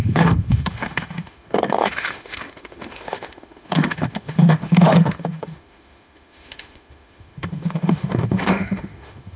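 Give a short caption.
Handling sounds as things are taken out of a car's boot and a plastic cool box: scattered thunks, knocks, scrapes and rustles at irregular intervals.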